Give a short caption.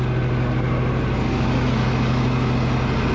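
Freshly rebuilt Kohler Command CH23 23 hp air-cooled V-twin engine on a Cub Cadet riding mower running steadily on its first start after the rebuild.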